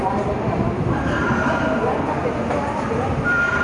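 Fast-food restaurant counter ambience: a steady hubbub of indistinct background voices and kitchen noise, with a short high tone near the end.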